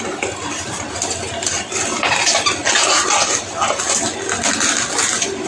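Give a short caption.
Plastic food containers and cling film being handled while food is packed and sealed: light crinkling of plastic with scattered small clicks and knocks.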